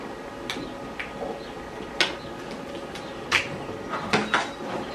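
Gloved hands tying off the neck of an inflated rubber balloon: a few short rubbing scuffs of glove on rubber, the sharpest about two seconds in and again about three and a half seconds in.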